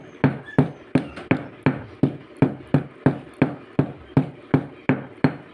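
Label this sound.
mortar and pestle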